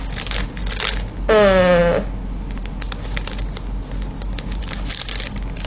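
Clear plastic bag crinkling in scattered crackles as it is handled. About a second in, a short wordless vocal sound, a held tone falling slightly in pitch, is the loudest thing.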